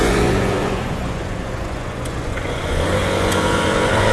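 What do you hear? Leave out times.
Road traffic.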